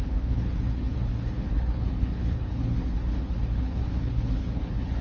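A steady, deep, muffled rumble with only the lowest bass present and nothing bright on top.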